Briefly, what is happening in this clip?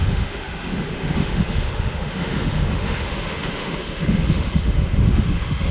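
DJI Mavic Pro quadcopter's propellers whining steadily, a hum made of many even tones. Gusts of wind buffet the microphone with an uneven low rumble.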